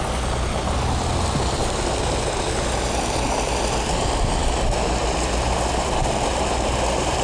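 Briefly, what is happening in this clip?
Steady rush of running water in a shallow concrete-lined channel, with a low rumble underneath.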